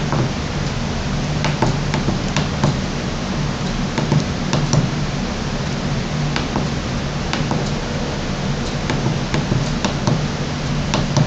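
Navigation keys of a FRITZ!Fon MT-F cordless phone handset being pressed, a string of irregular plastic clicks, some in quick pairs, over a faint low hum.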